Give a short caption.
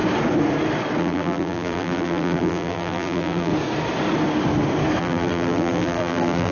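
Seibu 2000 series electric commuter train passing close by.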